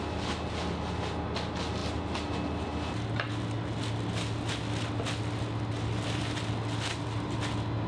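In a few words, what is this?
plastic bag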